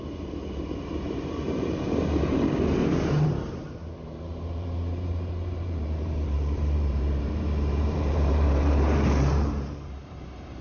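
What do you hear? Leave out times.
Diesel farm tractors driving past one after another. Each engine grows louder as it approaches and fades as it goes by, four passes in all.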